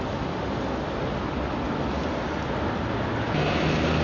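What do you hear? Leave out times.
Road traffic on a busy city street: cars and buses running and passing, with engine hum and tyre noise.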